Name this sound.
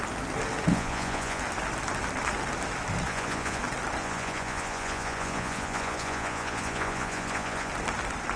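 stirring stick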